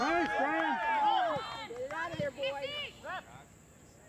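Several voices shouting at once in overlapping yells, loudest in the first two seconds, then thinning to a few single shouts before dying down near the end.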